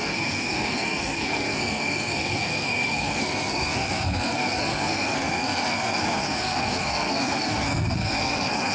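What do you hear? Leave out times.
A steady insect chorus, a constant shrill high whine with a shimmering pulsing note, over an even rushing hiss from the flood-swollen river.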